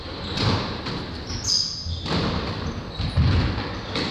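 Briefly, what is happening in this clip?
Squash rally on a glass-backed court: the ball cracking off rackets and walls in quick succession, with short squeaks of shoes on the wooden floor.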